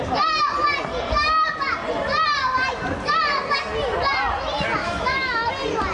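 Children's voices shouting and calling out over and over during an indoor youth soccer game, high-pitched rising-and-falling calls overlapping through the hall.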